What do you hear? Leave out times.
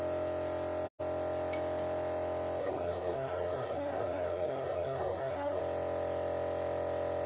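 Car petrol engine running steadily at a held idle while a cleaning fluid is drawn into it by an air-driven engine-flush canister, a carbon-cleaning treatment.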